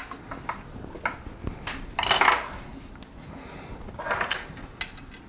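Allen key and small bolts clicking and clinking against the aluminium frame of a 3D printer being assembled, with two brief scraping rattles about two and four seconds in.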